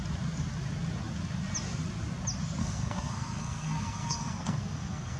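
Outdoor background noise: a steady low rumble with a few short, high chirps that fall in pitch, scattered through it.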